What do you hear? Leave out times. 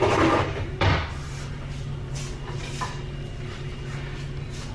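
Dishes and cutlery clattering at a kitchen sink: scattered knocks and clinks of plates and utensils being handled and set down.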